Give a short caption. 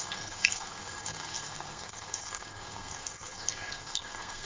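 Potato and black chickpea tikkis sizzling and crackling in hot oil during shallow frying.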